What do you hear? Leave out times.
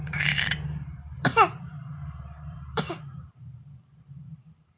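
A baby's short breathy sounds.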